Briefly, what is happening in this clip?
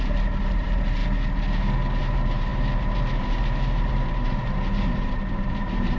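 Motorcycle engine running at a steady cruising speed while riding.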